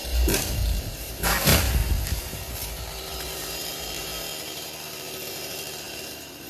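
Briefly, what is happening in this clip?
Gas chainsaw cutting through a pine trunk.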